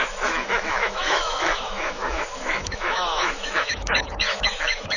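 Many birds calling and chattering over one another in a dense, continuous chorus, with a few low bumps about three and a half seconds in.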